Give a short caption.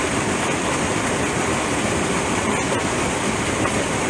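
Steady rushing of water from a small stream cascade pouring into a pool.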